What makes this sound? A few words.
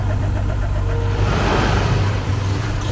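jeep engine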